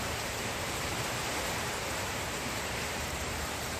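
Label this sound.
thunderstorm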